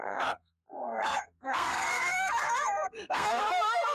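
A young boy imitating two dogs fighting with his voice: a series of loud yelping, whining calls whose pitch wobbles up and down, with short breaks between them.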